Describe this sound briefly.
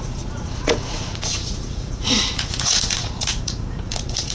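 Trading-card pack wrapper crinkling and tearing as it is opened by hand.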